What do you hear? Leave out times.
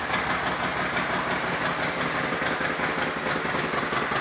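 2005 Harley-Davidson Road King Classic's Twin Cam 88 V-twin idling steadily through its aftermarket Python exhaust, a fast, even run of firing pulses.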